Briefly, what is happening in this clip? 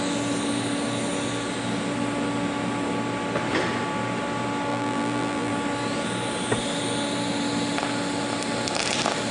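TIG welding arc on brass, a steady hiss with a low hum underneath.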